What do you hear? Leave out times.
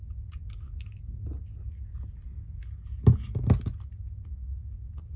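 Hand-held metal hole punch being handled on a cutting mat. There are a few knocks and clicks.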